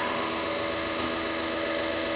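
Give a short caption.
A steady, even-pitched electrical or motor hum.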